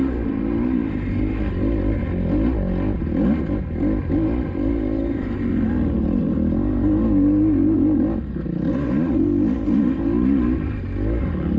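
Kawasaki KX250XC dirt bike engine revving hard under load, its pitch rising and falling over and over as the throttle is opened and closed, with a short dip about eight seconds in.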